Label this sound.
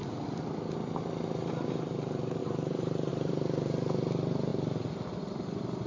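vehicle engine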